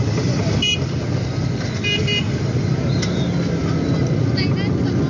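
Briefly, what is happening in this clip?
Riding in an open-sided rickshaw in traffic.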